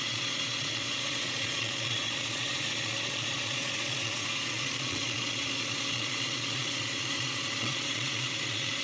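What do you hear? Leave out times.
Countertop blender running steadily, blending a jar full of thick banana and strawberry drink.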